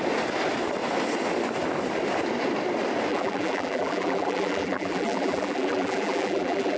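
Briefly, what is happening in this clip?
Steam-hauled train behind a Bulleid West Country class locomotive running at a steady speed, heard from on board: wheel and rail noise with the clickety-clack of rail joints, steady throughout.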